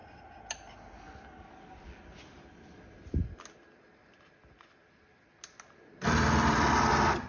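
Beckhoff AM8000 servo motor driving a ball-screw linear axis runs for about a second, the loudest sound. Before it there are a few light clicks and a dull knock.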